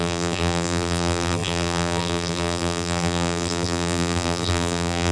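Whole spices and dried red chillies sizzling in hot mustard oil in a pressure cooker: a steady fine sizzle with many small scattered crackles and pops, over a steady low hum.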